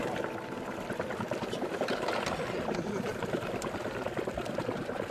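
Boat motor running with water churning and splashing in a steady crackling rush; the motor is run to mimic the sound of a striper feeding frenzy and draw fish.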